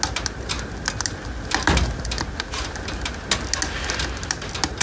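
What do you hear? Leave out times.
Split logs burning in a woodstove, crackling faintly with irregular small ticks and pops and a handful of louder snaps.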